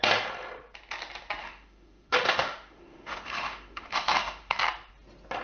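Metal busbar cell connectors and nuts clinking as they are lifted off the terminal studs of LiFePO4 prismatic battery cells and set down on a tabletop. Sharp metallic clinks with short ringing, irregularly spaced.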